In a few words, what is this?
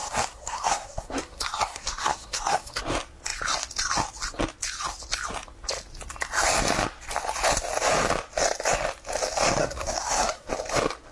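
chewing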